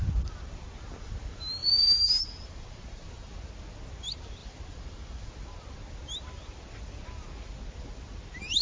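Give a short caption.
A few short, high whistled calls, several rising in pitch.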